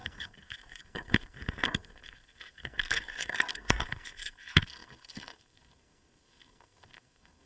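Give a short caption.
Irregular knocks, scrapes and rattles right against the camera, in three bursts with quiet gaps between them.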